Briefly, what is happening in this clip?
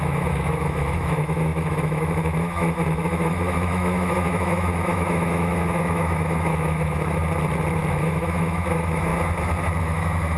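Blade 350 quadcopter's electric motors and propellers humming steadily, heard from the camera carried on the drone.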